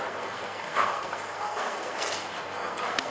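Horse's hooves on the sand footing of an indoor arena as it trots, with three louder short sounds about a second and a quarter apart.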